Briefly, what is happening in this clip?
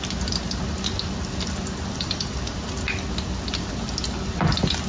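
Thick-cut bologna slices sizzling and crackling in a hot skillet as they brown.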